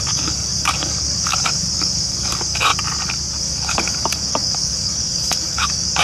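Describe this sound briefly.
Steady high-pitched chorus of crickets.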